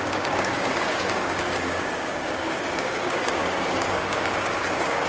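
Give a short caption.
HO scale model passenger coaches behind a Roco DB class 110 rolling past on the track: a steady, dense rattle of fine rapid clicks from the small metal wheels on the rails.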